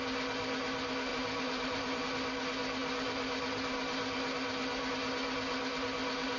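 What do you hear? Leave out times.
Starter motor cranking a Honda H2B race engine with its spark plugs out, so it turns over fast and evenly, a steady whine with no compression beats.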